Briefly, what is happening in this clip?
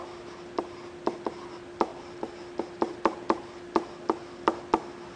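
A pen tip tapping and clicking against the writing surface as words are handwritten.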